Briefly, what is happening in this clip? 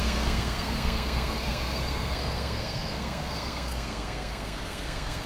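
City bus diesel engine pulling away and passing.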